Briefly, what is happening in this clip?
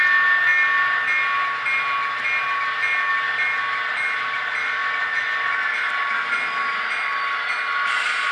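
Sound-equipped HO-scale model diesel locomotives running slowly through small onboard speakers, with the decoder's locomotive bell ringing in a steady repeated ding through most of it.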